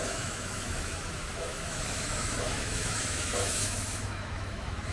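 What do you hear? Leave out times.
City street ambience: motor traffic running steadily, with scattered voices in the background.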